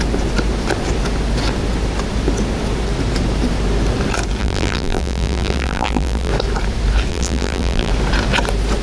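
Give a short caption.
Clear glitter slime squeezed and pressed by fingers, giving a crackling, clicking sound.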